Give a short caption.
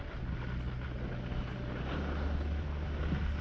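Wind rushing over the microphone of a body-worn action camera while skiing downhill, with skis hissing and scraping over groomed snow.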